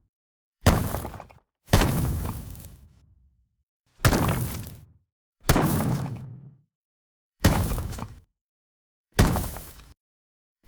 Sound effects > Objects / House appliances
bassy small fate stay night impact jump or land sound 11212025
Custom superhero or anime inspired fate stay night UBW bassy jump or landing sound with rocks and debris splay.
boot, attack, ground, super, superspeed, rock, small, impact, footstep, jump, anime, stones, fate, footsteps, land, boost, bassy, step, staynight, superhero, landing, jumping, power, speedster, speed, stomp, foot, debris, battle